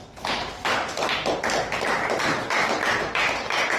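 A small audience clapping: many overlapping hand claps start about half a second in and keep up unevenly.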